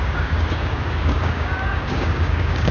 winter night in front of Marienkirche, Aporee workshop
radio aporee sound tracks workshop GPS positioning walk part 7, front of Marienkirche